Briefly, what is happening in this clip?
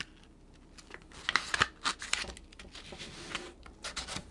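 Wooden furniture surface being hand-sanded with a sheet of sandpaper under the fingers.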